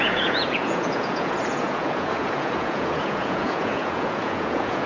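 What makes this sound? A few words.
waterfall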